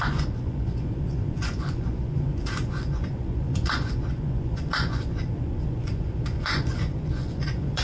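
Kitchen knife cutting a green bell pepper on a cutting board: about seven short, sharp knocks of the blade against the board at irregular spacing, the loudest about six and a half seconds in, over a steady low hum.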